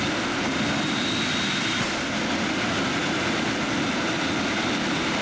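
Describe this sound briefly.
Jet truck's jet engine running at full blast, a loud steady rush of noise with a thin high whine that comes and goes.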